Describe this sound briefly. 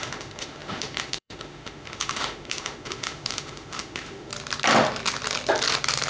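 Plastic lollipop wrapper crinkling and clicking as it is handled and cut open with scissors.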